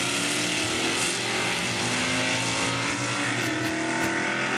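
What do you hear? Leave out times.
Two drag-race cars launching off the starting line and accelerating hard down the strip, their engines rising in pitch through the gears.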